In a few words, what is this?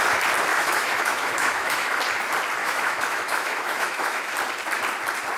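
audience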